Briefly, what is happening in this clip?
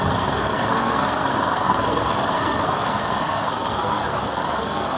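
A large SUV's engine idling and manoeuvring close by, over steady street traffic noise.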